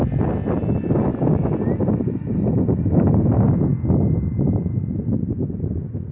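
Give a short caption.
Electric RC model plane, an E-flite Carbon-Z Cub, flying overhead: a thin motor-and-propeller whine that slowly slides up and down in pitch as it passes.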